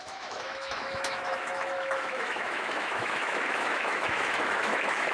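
Audience applauding, fading in at the start and settling into steady clapping. A single held tone stands out over the clapping for about two seconds near the start.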